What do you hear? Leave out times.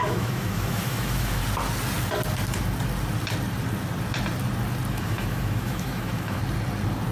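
Silicone spatula scraping creamy chicken stuffing out of a non-stick frying pan into a glass bowl: soft scrapes and a few light taps, the first a clatter that rings briefly, over a steady low hum.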